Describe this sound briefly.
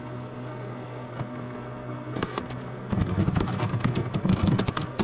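Typing on a computer keyboard.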